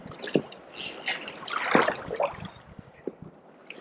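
Water splashing and dripping at a kayak's side as a small ballan wrasse is drawn up and landed by hand, with a few small knocks. The splashing is loudest about two seconds in.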